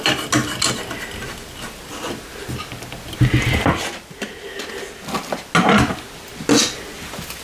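Clicks and scrapes of lamp parts being handled as a light bulb is screwed into its socket and the shade is fitted over the harp. A run of small clicks at the start, a scrape about three seconds in, and a few sharper knocks near the end.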